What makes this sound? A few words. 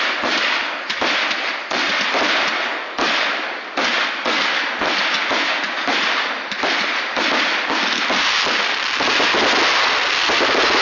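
fireworks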